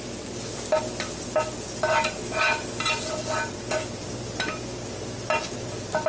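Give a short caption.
A cooking utensil scraping and tapping against a frying pan as stir-fried vegetables are pushed out onto a plate: faint, scattered light clicks and scrapes.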